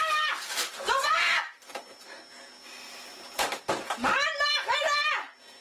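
A boy shouting shrilly and unintelligibly in German at his computer, in two bursts: one at the start and one more a couple of seconds later, with a quieter stretch between that holds only a faint steady hum.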